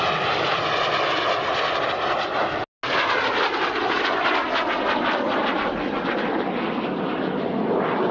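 Cessna A-37B Dragonfly's twin J85 turbojets in a low flyby: a loud jet whine that slides down in pitch as the aircraft passes, broken by a brief cut about two and a half seconds in, then a steady rush.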